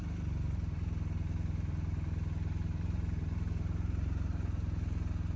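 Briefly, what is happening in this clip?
BMW R1250R's 1254 cc boxer twin on its stock exhaust, idling and blipped on the throttle.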